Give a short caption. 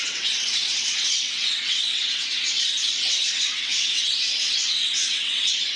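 A flock of budgerigars chattering, with many birds warbling and chirping at once in a dense, unbroken stream.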